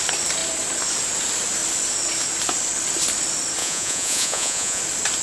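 Night forest ambience: a steady high-pitched insect trill, with a few faint scattered clicks.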